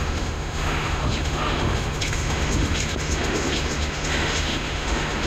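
Steady low wind rumble on the microphone, with a run of short, high chirps from small birds from about one and a half seconds in until a second before the end.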